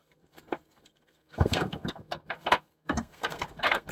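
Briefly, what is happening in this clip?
Metal plow parts and hardware clinking and rattling as they are handled and fitted while a snow plow blade and its return springs are assembled.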